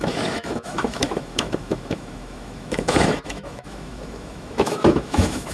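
A cardboard action-figure window box handled: scattered rustles and light taps as it is turned in the hand, then louder knocks about four and a half seconds in as it is set down on a table.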